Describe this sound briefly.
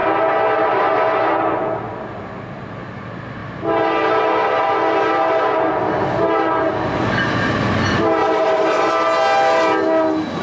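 Diesel freight train led by GE Dash 9-44CW locomotives sounding its air horn in a series of long blasts for a grade crossing.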